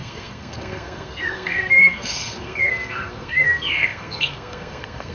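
Bees buzzing around flowers in a faint steady hum. A songbird breaks in with a quick series of short chirps that sweep up and down, from about one to four seconds in.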